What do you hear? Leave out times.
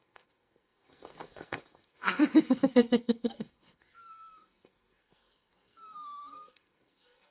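Poodle grumbling.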